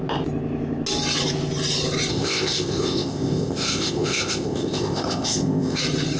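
Metal spatula scraping and stirring dry semolina around a metal kadhai as it is dry-roasted, in repeated strokes about two a second, with a sharp clink about a second in. A steady low hum runs underneath.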